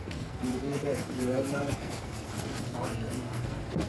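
Voices talking over a steady low hum, then one heavy chop of a large knife into a wooden chopping block near the end.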